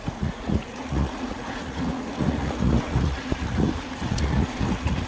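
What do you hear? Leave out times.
Mountain bike ridden over bumpy dirt singletrack: a run of irregular low knocks and rattles as the bike jolts over the ground, over a steady low hum and wind noise on the microphone.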